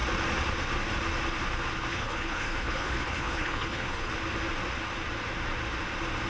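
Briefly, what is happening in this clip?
BMW R1200R flat-twin (boxer) motorcycle engine running at a steady cruise, heard under wind rushing over the camera microphone.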